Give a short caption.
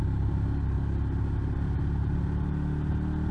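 Ducati motorcycle's V-twin engine running steadily while riding along, a continuous low drone with no sharp changes.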